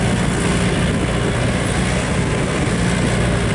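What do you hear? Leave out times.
Bobcat T300 compact track loader's Kubota four-cylinder turbo-diesel running steadily as the machine drives and turns.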